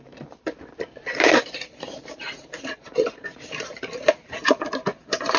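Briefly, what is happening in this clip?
Packaging of a HeroClix booster being opened and handled.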